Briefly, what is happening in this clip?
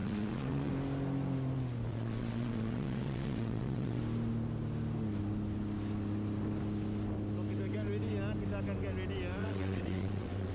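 Sea-Doo jet ski engine running under way, its pitch rising and dipping a few times with the throttle, over the rush of water and wind.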